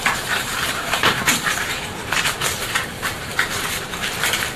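Small cardboard box being handled and opened by hand: scattered light taps, scrapes and rustles of the cardboard, with the loudest knocks a little over a second in.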